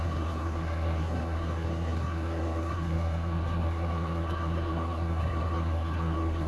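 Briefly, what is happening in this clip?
Tractor diesel engine running steadily, with a thin steady whine above the engine note.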